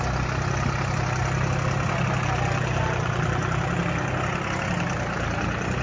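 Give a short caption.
Deutz-Fahr tractor's diesel engine running steadily under load, pulling a subsoiler through the soil.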